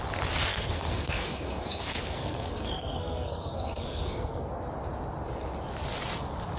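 Footsteps through woodland undergrowth, softer in the middle, with songbirds singing: high chirps and a quick run of repeated notes in the middle. A single sharp click, the loudest sound, comes a little under one and a half seconds in.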